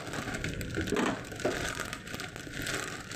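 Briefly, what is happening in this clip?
Plastic instant-noodle seasoning sachets crinkling and rustling as they are torn open and squeezed out over a bowl, with a few sharp clicks.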